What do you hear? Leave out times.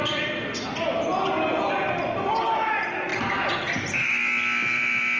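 A basketball bouncing on a hardwood gym floor while players and onlookers call out, all echoing in a large hall.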